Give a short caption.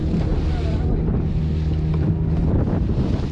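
Small fishing boat under way at trolling speed: a steady engine drone with water rushing and splashing along the hull and wind buffeting the microphone.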